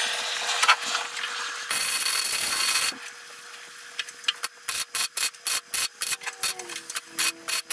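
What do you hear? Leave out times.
Metalworking tool noise on a narrowboat's steel engine bed.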